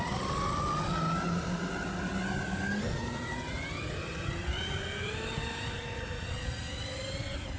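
Eachine EAT02 1/8-scale brushless RC monster truck on a full-throttle speed run: its brushless motor whine climbs steadily in pitch for most of the run as the truck gains speed.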